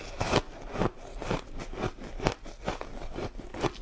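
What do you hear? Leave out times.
A person biting and chewing refrozen shaved ice: a dense, continuous run of crisp crunches and crackles.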